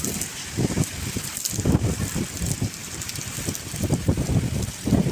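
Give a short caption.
Storm wind gusting hard against the microphone.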